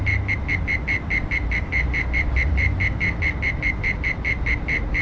neoscenes: critters under the bridge